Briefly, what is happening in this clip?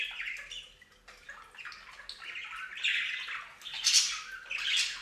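Budgerigars chattering continuously, with frequent sharp squawks and chirps.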